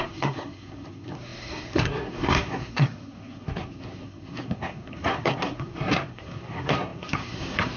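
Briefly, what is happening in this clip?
Irregular clicks, taps and knocks of hands handling a GTX 780 reference card's metal shroud while prying at a stuck connector that won't pop loose.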